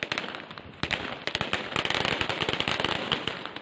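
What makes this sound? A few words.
rifle volley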